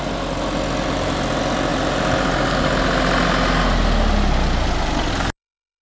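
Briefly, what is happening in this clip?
2004 John Deere 5320 tractor's diesel engine running as the tractor drives up and passes close by, growing steadily louder.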